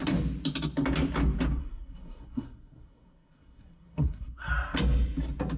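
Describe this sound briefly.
Metal clinks and knocks of a wrench working a nut on the steel dashboard panel of a Tucker Sno-Cat, in three spells of quick clicking with pauses between them.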